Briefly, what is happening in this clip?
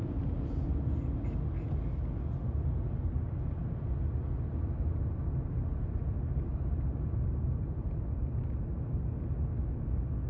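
Steady low rumble of a car's engine and tyres on the road, heard from inside the cabin while driving at a constant pace.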